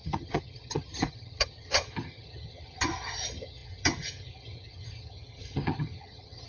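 Steel spatula clicking against a tawa as a lachha paratha is lifted, flipped and pressed: a quick run of sharp taps at first, then a short rustling scrape about two and a half seconds in and a few more single knocks.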